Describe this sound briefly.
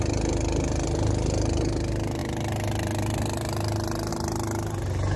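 A motor boat's engine running steadily while the boat is under way, with water rushing along the hull.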